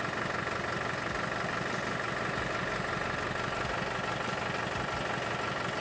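Vehicle engine idling steadily, heard close to the fuel tank.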